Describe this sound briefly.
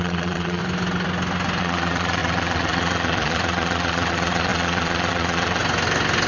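John Deere 5075E tractor's diesel engine idling steadily.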